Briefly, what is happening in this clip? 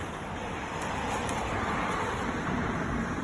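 Steady rush of flowing river water, with a few light splashes from a hooked catfish thrashing at the surface near the bank.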